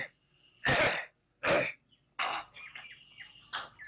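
A man coughing, three loud coughs in quick succession, then two softer coughs and throat clearing. Faint bird chirps sound behind.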